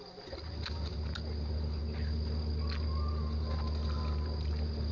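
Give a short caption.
Insects keeping up a steady high-pitched drone.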